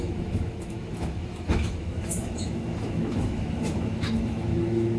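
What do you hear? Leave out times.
Randen electric tram running on its track, heard from inside the car: a steady low rumble with a motor hum that fades in and out. Scattered sharp clicks and knocks come as the wheels pass rail joints and points.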